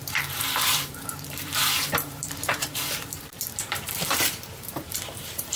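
Pop Rocks candy crackling and popping as a child licks it from its packet: scattered sharp little pops and a light fizzing, mixed with licking and the packet crinkling.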